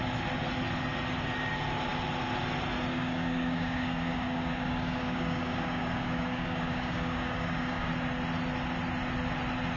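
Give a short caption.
Self-propelled Claas forage harvester chopping grass for silage, its engine and cutting gear running steadily, with a tractor pulling the trailer alongside.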